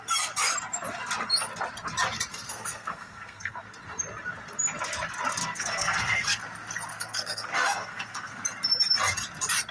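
Hyundai Robex 145LCR-9A crawler excavator running, with its engine humming under repeated metallic squeals and clanks as the machine and its boom and bucket move.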